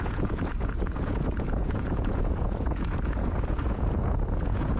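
Mountain bike running fast downhill on a dirt trail: wind buffeting the microphone over a steady tyre rumble, with a constant clatter of small knocks and rattles from the bike over the bumps.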